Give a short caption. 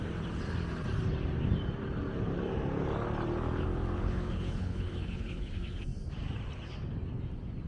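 Street traffic.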